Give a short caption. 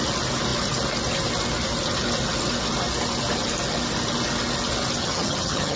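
Steady, even background hiss with a faint low hum, and no distinct knocks or clicks.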